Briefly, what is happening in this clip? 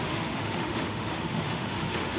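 Hail and heavy rain pelting a car's roof and windows, heard from inside the cabin as a steady, dense clatter with scattered sharper ticks.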